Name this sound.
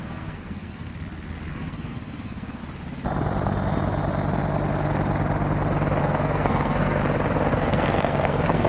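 helicopter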